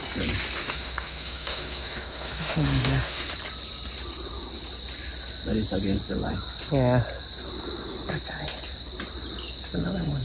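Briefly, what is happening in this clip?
Steady, high-pitched drone of rainforest insects on two pitches, with faint voices a few times in the background.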